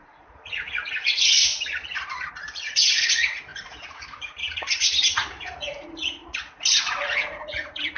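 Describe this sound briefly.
Budgerigars chattering and squawking: many short, sharp, high calls in irregular bursts.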